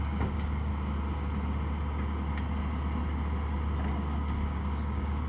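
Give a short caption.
Komatsu hydraulic excavator's diesel engine running steadily under load as it hauls itself up a ramp onto a truck deck, with a steady low hum and a faint steady whine.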